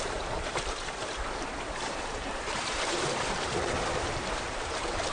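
Sea swell washing and splashing against the rocks below, a steady hiss of surf, with low wind rumble on the microphone.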